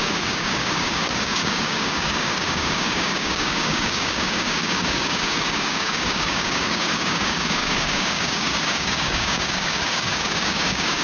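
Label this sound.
creek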